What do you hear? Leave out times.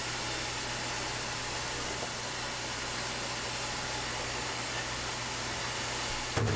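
Tteokbokki sizzling on a hot iron griddle with a steady hiss over a low hum.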